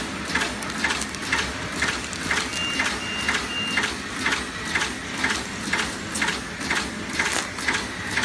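TZC stand-up zipper pouch bag-making machine running in production at about 124 bags a minute. Its cycle beats out a regular stroke about twice a second over a steady low hum. Three short high beeps sound about two and a half seconds in.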